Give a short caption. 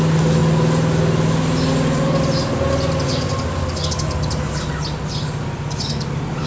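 Domestic turkeys calling.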